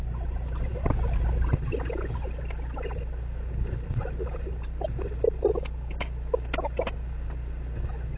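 Steady low hum of a car's engine and cabin at a slow crawl, with scattered short clicks and squeaks, the loudest a quick pair about five and a half seconds in.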